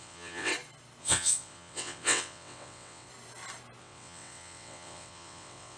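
A few short clinks and knocks of metal tools being handled at a metalsmith's bench. They cluster in the first two and a half seconds, the sharpest about a second in, over a faint steady low hum.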